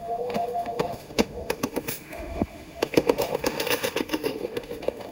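Komodo dragon feeding among stones: a faint run of irregular sharp clicks and taps that quickens into a dense patter about three seconds in, then thins out.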